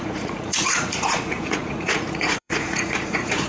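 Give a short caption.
Close-up eating sounds: chewing and smacking of mouthfuls of rice, with a wooden spoon scraping and tapping against bowls and a plate as fried egg is scraped onto the rice and mixed in. Many short clicks and scrapes come at irregular moments over a faint steady hum.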